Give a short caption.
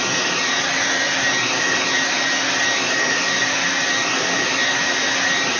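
Handheld hair dryer running steadily, blowing with a constant high whine over the rush of air, aimed at a baby goat to warm it.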